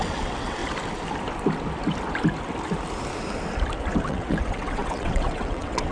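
River water lapping and flowing against the hull of a small boat, with a few light clicks and knocks.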